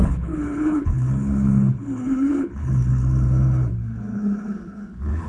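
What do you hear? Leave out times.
Tiger roaring, a run of long, rasping roars one after another.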